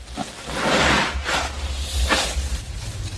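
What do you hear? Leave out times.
Hands squeezing and crumbling a damp paste of cleaning powder mixed with liquid cleaner.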